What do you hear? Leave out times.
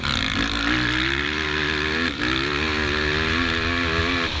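Sport quad's engine heard from onboard at racing speed, revving up and falling back over and over as the throttle opens and closes through the track's turns and bumps, over a constant rush of wind and track noise.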